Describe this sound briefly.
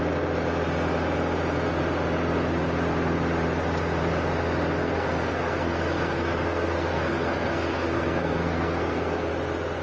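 Robin DR400-160's four-cylinder Lycoming O-320 engine and propeller at takeoff power during the takeoff roll and climb-out, heard from inside the cockpit.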